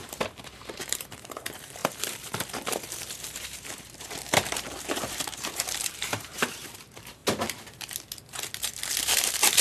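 Clear cellophane wrap and a foil 2023 Topps Chrome trading-card pack crinkling in hands as the pack is worked open, irregular crackles that grow busier near the end.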